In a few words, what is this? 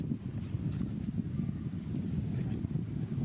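wind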